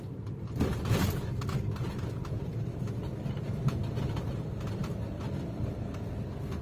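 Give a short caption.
Steady low rumble of a car's engine and tyres on the road, heard from inside the cabin while driving.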